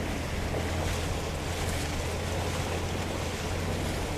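Steady in-cabin rumble of a Toyota 4x4 driving slowly over a rough, rocky gravel track: a low engine and drivetrain drone mixed with the tyres rolling over loose stones.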